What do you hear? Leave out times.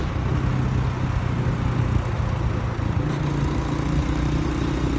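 Honda Dream single-cylinder motorcycle engine running steadily while riding in traffic.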